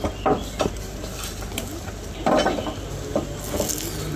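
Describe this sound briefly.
Scattered light knocks, taps and rustles of food being handled on a wooden cutting board, as bread halves are set down and sliced onion and herbs are sprinkled over them.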